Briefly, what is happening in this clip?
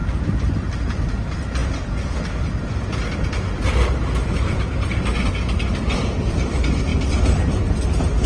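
Freight cars (tank cars and hoppers) rolling past close by, with a steady low rumble of wheels on rail.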